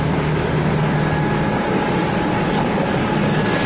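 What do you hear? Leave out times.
A sailboat's inboard diesel engine running steadily under way, a constant low hum under a steady rushing hiss of water and air.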